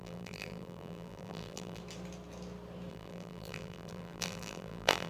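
Small clicks and cloth rustling as a pair of pliers is wiped clean of lubricant, with one sharp, louder click near the end.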